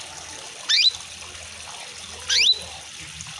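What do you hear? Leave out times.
Female canary in breeding condition calling to males.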